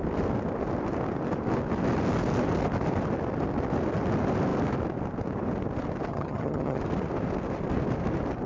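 Loud, steady rushing of wind blowing across the microphone.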